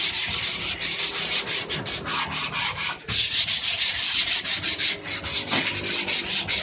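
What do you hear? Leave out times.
Sandpaper rubbed by hand over a bare wooden door panel in quick back-and-forth strokes.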